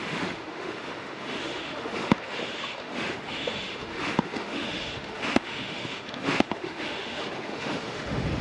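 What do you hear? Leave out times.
A river running brown after a spate, its water rushing steadily past the bank. There are scattered short clicks and knocks.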